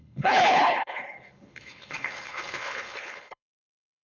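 A loud shout or whoop about half a second in, dying away over a second. Then a burst of audience applause and cheering, cut off suddenly before the end.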